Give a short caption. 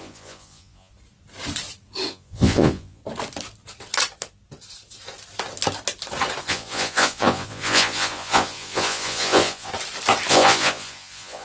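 Unboxing: a cardboard shipping box is opened and the plastic-wrapped packaging inside is handled and torn open. The sound is crinkling, tearing and rustling in irregular bursts, with sharp snaps and a few short pauses.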